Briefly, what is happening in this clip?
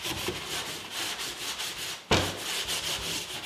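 Frost being scraped off a window pane by hand in rapid back-and-forth strokes, a harsh scratchy rasp.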